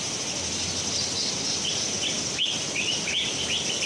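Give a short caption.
Dry-season tropical stream ambience: a steady, high-pitched chorus of cicadas with scattered bursts of short chirping bird calls and an occasional brief whistle, over a faint flow of stream water.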